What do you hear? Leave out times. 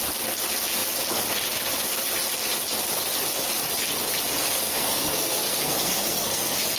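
Steady rain falling, with water pouring off a tiled roof into a rain barrel.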